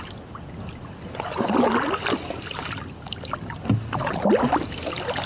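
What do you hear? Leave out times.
A wooden bent-shaft Sawyer canoe paddle stroking through calm water beside a pack canoe.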